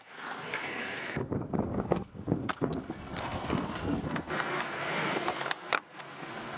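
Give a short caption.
Skateboards rolling on concrete, with a metal handrail grind and many sharp clacks from tail pops and landings.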